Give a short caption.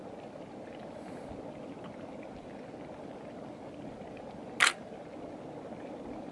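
Steady, low rushing of steam vents and hot-spring water in a volcanic valley.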